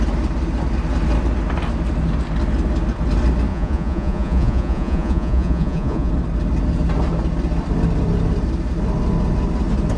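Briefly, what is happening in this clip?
Tow truck engine running steadily as the truck maneuvers slowly.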